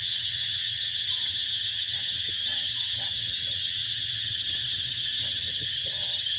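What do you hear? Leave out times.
A steady high-pitched chorus of insects buzzing in the forest, over a low steady hum.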